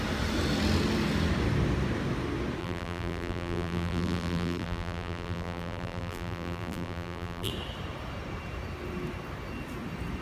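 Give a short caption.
Road traffic on a city street.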